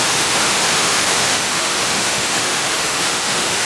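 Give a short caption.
Waterfall splashing into a pool, a steady, full rush of falling water.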